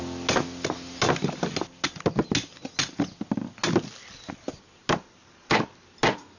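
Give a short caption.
Steel meat cleaver chopping into nypa palm fruits on a wooden chopping block.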